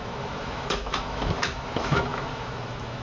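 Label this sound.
water tap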